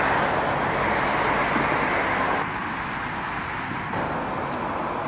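Steady outdoor background noise, an even hiss with no distinct events, dropping somewhat in level about two and a half seconds in.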